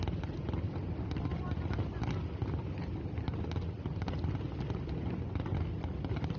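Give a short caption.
New Year's Eve fireworks going off without a break: a dense rumble of booms with many sharp bangs and crackles scattered throughout, and people's voices among them.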